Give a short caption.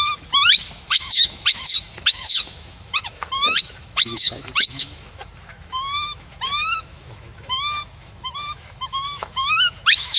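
Baby macaque crying.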